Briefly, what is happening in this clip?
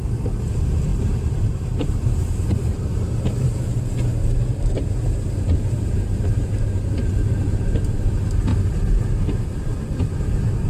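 Steady low rumble of a car on the move: road and engine noise, with small scattered clicks and knocks.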